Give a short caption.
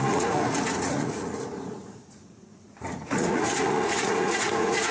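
MG-569 electric dicing machine running.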